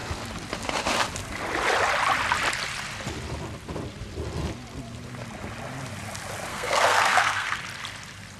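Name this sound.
waves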